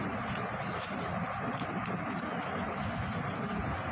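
Steady low background rumble with no clear pitch, and a couple of faint ticks about one and two seconds in.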